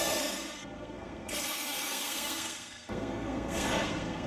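Compressed air hissing from the pneumatic system of a CRC-Evans copper backup clamp as its clamping mechanism is operated: several bursts of hiss, one easing about a second in, another from about a second and a half to three seconds, and a third starting near the end.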